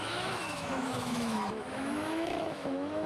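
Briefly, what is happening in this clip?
Racing-car engines at full throttle, climbing and falling in pitch again and again through quick gear changes.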